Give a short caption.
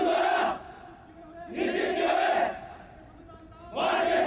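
Massed soldiers' voices shouting in unison.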